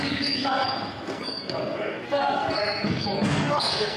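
Live sound of a basketball game in an echoing gymnasium: a basketball bouncing on the hardwood court, with a thud about three and a half seconds in, short high squeaks of sneakers, and players' voices calling out.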